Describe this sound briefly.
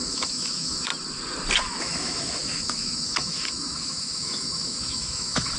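A steady, high-pitched chorus of insects.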